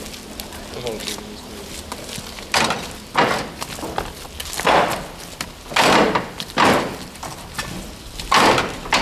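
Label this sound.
footsteps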